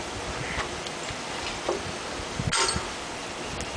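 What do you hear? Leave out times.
Hydraulic hose quick-couplers being snapped onto a tractor's couplings: several sharp metallic clicks at uneven intervals.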